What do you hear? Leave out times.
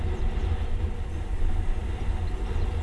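Wind rumbling and buffeting on the microphone of a camera travelling down a road.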